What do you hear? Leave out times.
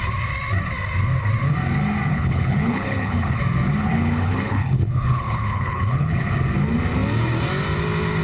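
600 hp Chevrolet LS7 V8 in a Nissan S13 drift car revving hard through a drift run, its pitch swinging up and down again and again as the rear tyres slide.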